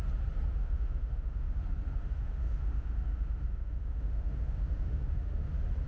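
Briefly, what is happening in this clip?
Steady low rumble on the open deck of the ferry Hamayu as it moves along the quay to berth.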